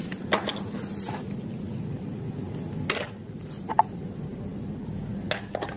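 Mud-coated plastic toys handled and set down in a tray: a handful of short, sharp knocks and wet clicks over a faint steady hum.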